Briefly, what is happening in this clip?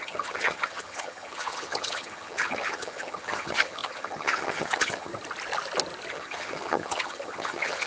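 Light, irregular water splashing and trickling around a canoe on a lake: paddle strokes and small splashes against the hull, without a steady rhythm.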